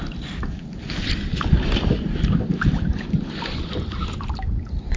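Wind rumbling and gusting on the microphone, over water lapping against the hull of a plastic sit-on-top kayak drifting at sea.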